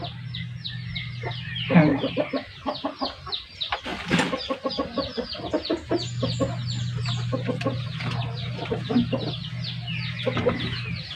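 Chickens in the background: a steady run of quick, high, falling peeps, like chicks, with clucking. A few knocks and clicks between about one and a half and four and a half seconds in come from the brass airgun barrel being handled and fitted.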